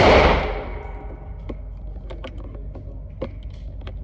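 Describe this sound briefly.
Glock 30S SF .45 ACP pistol firing in an indoor range lane, each shot ringing with a short echo.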